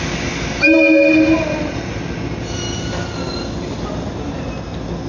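JR East 185 series electric train sounding its horn once, a loud blast of about a second that comes about a second in, as a departure warning. A hiss and fainter steady tones from the train follow.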